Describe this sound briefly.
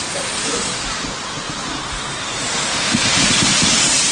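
Narrow-gauge side tank steam locomotive No. 823 'Countess' hissing loudly, steam blowing from its open cylinder drain cocks.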